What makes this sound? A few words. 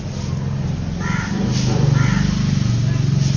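bird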